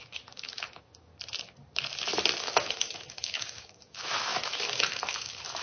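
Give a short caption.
Soaked white soap being crushed and squished by hand onto a sponge, and the lathered sponge squeezed: wet crunching and crackling of soft soap and foam. It comes in irregular stretches broken by brief pauses.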